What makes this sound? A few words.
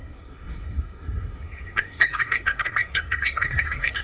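bulbul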